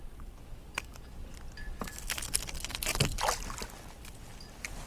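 Water splashing and trickling as a small speckled trout is unhooked and let go beside a kayak, the splashing strongest between about one and a half and three seconds in, after a sharp click about half a second in.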